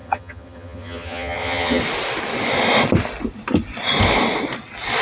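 Sniffing and breathing close to a phone microphone inside a car: several hushed swells about a second long with short gaps, and two sharp clicks a little over two and a half seconds in, the first the loudest, as the phone is handled.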